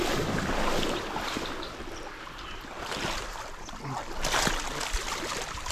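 Shallow river water splashing irregularly, as from someone wading through it, with wind buffeting the microphone.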